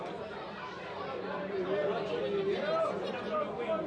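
Football crowd on the terraces chattering, with scattered voices calling out over the general murmur.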